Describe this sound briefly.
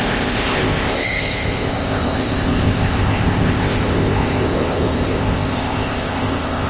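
DART electric multiple unit running through a covered station, its wheels squealing in slowly gliding high tones.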